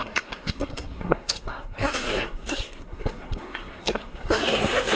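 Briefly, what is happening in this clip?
Close-miked eating: wet mouth clicks and smacks of chewing and biting into chili-covered food pulled off skewers.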